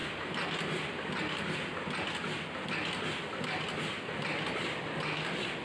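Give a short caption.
HSD1000 paper cup forming machine running in production, its turret, forming stations and bottom-blank punch clattering in a steady, regular rhythm.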